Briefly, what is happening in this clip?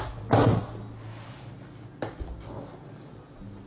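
The latches of a briefcase-style Flawless Football card box snapping open.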